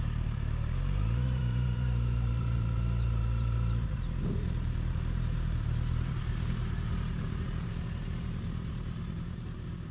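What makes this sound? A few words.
motorcycle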